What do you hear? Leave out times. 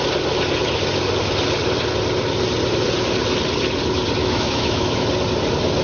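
A pair of GE/Wabtec AC44i diesel-electric locomotives working hard as they haul a loaded ore train up a grade, a steady low engine drone.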